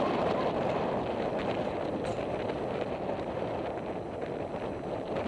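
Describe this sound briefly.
Wind buffeting the camera's microphone, a steady rushing noise that swells and eases in strength.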